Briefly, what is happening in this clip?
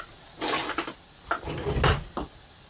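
Oil sizzling under a potato paratha frying on a hot tava.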